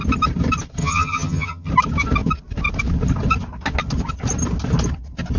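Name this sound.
bead roller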